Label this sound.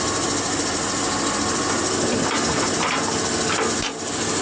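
wood lathe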